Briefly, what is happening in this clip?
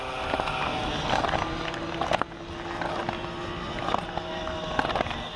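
Racing moped engines on the track, a steady distant drone after one has just passed, with low wind rumble on the microphone and sharp cracks from a checkered flag being waved.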